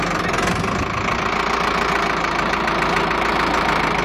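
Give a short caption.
Preet 6049 tractor's diesel engine running steadily close by.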